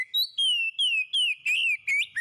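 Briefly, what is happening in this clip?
Oriental magpie-robin singing in loud, fast phrases of whistled notes that each fall in pitch.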